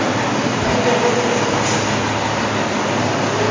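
Steady background room noise, an even hiss with a low hum underneath, and no speech.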